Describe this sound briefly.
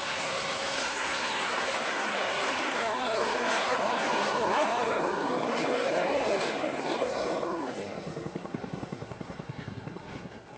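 Jet engine of a jet-powered portable toilet running with a loud, steady rushing roar.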